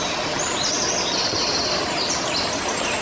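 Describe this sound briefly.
Songbirds singing in woodland.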